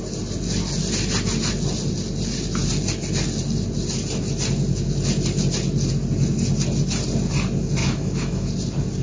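Disposable plastic gloves rustling and crinkling as hands scoop and shape mashed potato and dip it into breadcrumbs: faint, irregular scratchy rustles over a steady low hum.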